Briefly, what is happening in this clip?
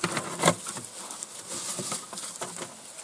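Hands rummaging in a plastic fishing box and handling ice-fishing tackle: rustling and crinkling.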